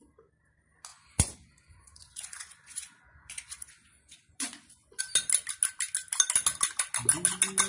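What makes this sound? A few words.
fork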